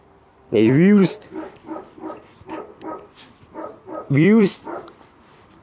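A man's voice making two loud, drawn-out calls whose pitch rises and falls, about a second in and again near the end, with quieter mumbling between them.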